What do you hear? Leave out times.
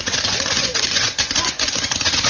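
Firework fountain (a sugar skull / flashing skull fountain) spraying sparks: a steady hiss with dense crackling pops.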